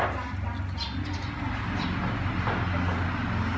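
Background ambience: a low steady hum with faint distant voices, and two sharp clicks about a third of a second apart at the start.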